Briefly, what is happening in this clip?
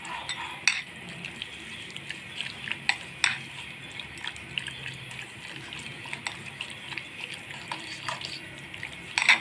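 A metal utensil stirring raw chicken pieces in a wet spice-and-yogurt marinade in a glass bowl, with scattered clinks against the glass.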